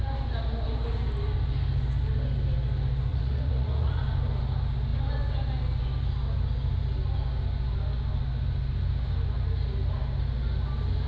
In the dock, In the visitor center, Waiting for a boat
福建省, Mainland - Taiwan Border, 4 November 2014, 12:35